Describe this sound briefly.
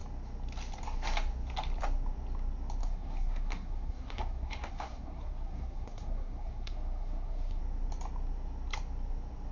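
Computer keyboard typing: irregular, scattered keystrokes, some in quick clusters, over a steady low hum.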